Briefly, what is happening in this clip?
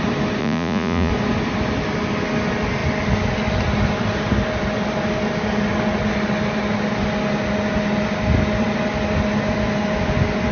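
A fan running steadily: a constant low hum under an even hiss.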